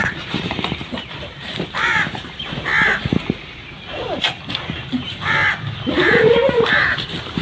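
Short, harsh animal calls, one at a time or in quick pairs every second or two, over scattered knocks and rustles.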